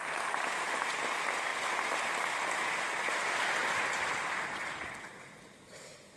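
Audience applauding, the clapping dying away from about five seconds in.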